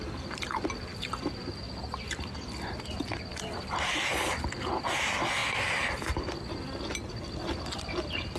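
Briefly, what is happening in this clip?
Close-up eating sounds: wooden chopsticks clicking against the bowl, with chewing and noisy mouthfuls of rice and meat. A thin steady high insect tone hums behind.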